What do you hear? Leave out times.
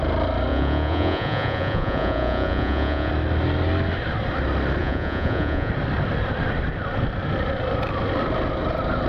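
Yamaha Factor 150's single-cylinder engine running as the motorcycle rides along, with wind and road noise on the rider's microphone.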